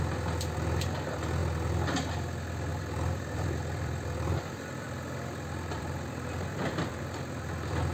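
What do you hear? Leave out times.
JCB 3DX backhoe loader's diesel engine running steadily as the backhoe digs, with scattered sharp knocks from the bucket and clay-brick rubble.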